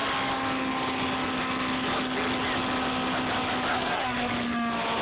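Yamaha R1 inline-four motorcycle engine in a spaceframed Reliant Kitten, held at steady high revs during a smoky burnout. Its pitch dips slightly near the end.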